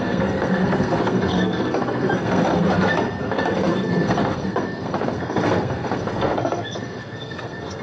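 Inside a moving airport shuttle van: the van's body and fittings rattle and squeak in dense, irregular knocks over road and engine noise on a rough ride.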